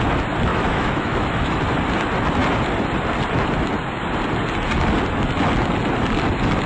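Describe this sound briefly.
Loud, steady roar of storm wind and heavy rain, with no let-up.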